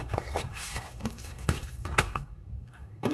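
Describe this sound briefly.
Hands opening a cardboard smartphone box and handling its inner cardboard pieces, with small taps and scrapes. Later the plastic bag around the phone's soft case crinkles and rustles as it is handled.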